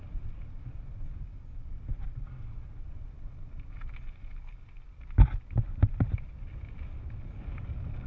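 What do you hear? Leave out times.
Wind buffeting the microphone over the rumble and rattle of a mountain bike riding a rough downhill trail.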